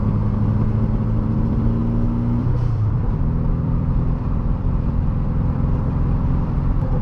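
Turbocharged 1700 cc air-cooled VW Beetle flat-four heard from inside the cabin, running steadily under way on the highway. About three seconds in the engine note breaks off briefly and then settles again, as at a gear change.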